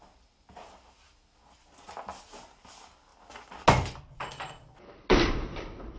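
A sledgehammer smashing into an old wooden workbench: a sharp crack about four seconds in, then a heavier crash with debris clattering after it near the end.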